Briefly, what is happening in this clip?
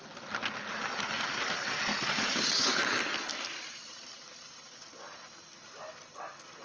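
An HO-scale model train running past.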